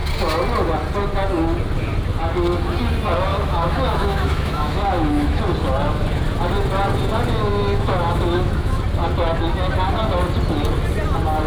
Fuxing Rd., Huwei Township - waiting for Baishatun Matsu
Firecrackers and fireworks, Many people gathered at the intersection, Baishatun Matsu Pilgrimage Procession